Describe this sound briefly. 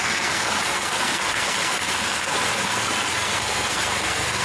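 Water running over rocks into a small ditch pool: a steady trickling rush.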